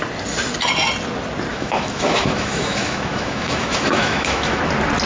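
Knives and forks clinking and scraping against plates and a wooden board as roast pork is carved, with a few scattered sharp clicks.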